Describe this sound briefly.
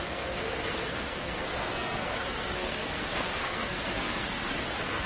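Steady wash of pool water noise in an indoor pool: a freestyle swimmer and swimmers in nearby lanes splashing, heard as an even hiss with no separate strokes standing out.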